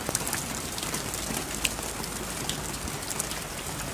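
Steady rain falling, an even hiss with scattered sharp ticks of single drops.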